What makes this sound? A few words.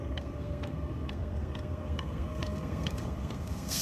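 diesel heater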